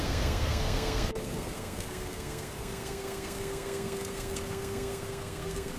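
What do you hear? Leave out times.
Heavy rain falling.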